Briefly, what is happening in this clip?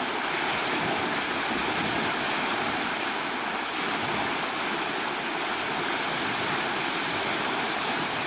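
Steady rushing water noise, with two brief dips where the sound drops out for an instant.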